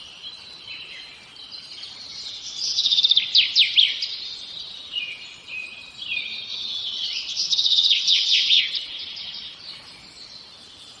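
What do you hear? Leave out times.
A songbird singing in about five phrases of rapid, high trills and chirps, with short pauses between them.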